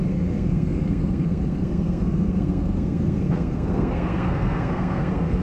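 Seoul Line 2 subway train running, a steady low rumble of wheels and motors heard from inside the front car. A hiss swells briefly about three and a half seconds in.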